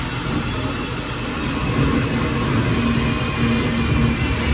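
Cordless drill driving a self-tapping screw, its motor running steadily at one pitch.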